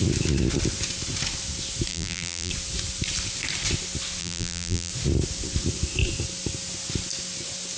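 Bible pages being turned, with scattered paper rustles and crackles picked up by a handheld microphone, and a few low handling thumps about half a second in and again about four and a half seconds in.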